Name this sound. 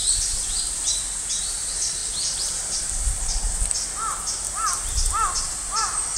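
crow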